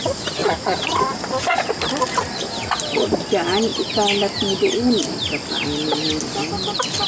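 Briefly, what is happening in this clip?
A flock of chickens clucking and peeping as they peck at scattered grain.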